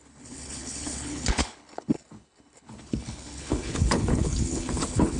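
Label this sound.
air stapler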